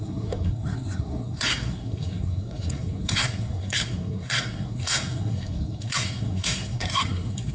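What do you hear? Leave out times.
Whipping cream poured from a carton into a skillet of penne, shrimp and bacon.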